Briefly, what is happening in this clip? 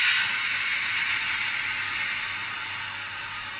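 Model steam locomotive's sound decoder playing recorded steam through a small speaker.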